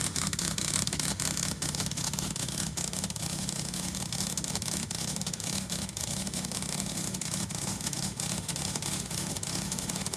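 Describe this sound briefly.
Nitrous-fed Pat Musi V8 of a Pro Mod drag car idling loudly through open zoomie headers, a fast, choppy rumble.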